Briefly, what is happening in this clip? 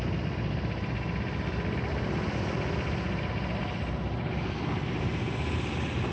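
Iseki Frontier 110 mini combine harvester's engine running steadily.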